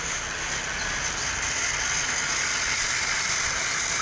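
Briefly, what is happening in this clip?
Motorized Thomas & Friends toy engine running along plastic track: the steady whir of its small electric motor and gears, slowly getting a little louder.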